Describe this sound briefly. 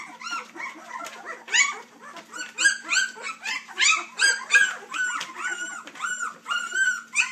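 A litter of three-week-old Labrador puppies whining, many short high cries overlapping almost without pause. A steady low hum runs underneath.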